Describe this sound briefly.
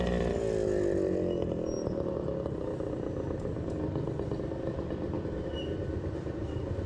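Motorcycle and tricycle engines running in street traffic, with one passing close.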